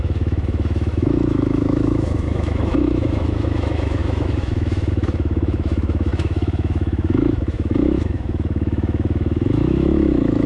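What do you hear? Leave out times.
Dirt bike engine running as the bike is ridden.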